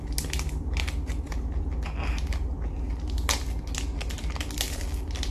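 Foil Pokémon booster pack wrapper crinkling and crackling irregularly as it is handled and worked open.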